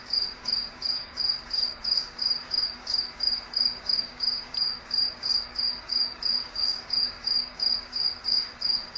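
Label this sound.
cricket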